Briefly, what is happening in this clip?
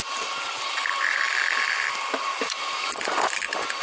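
Hand socket ratchet clicking in repeated runs of rapid clicks as bolts under the truck are run in and tightened, with metal clinks of tools and bolts in between.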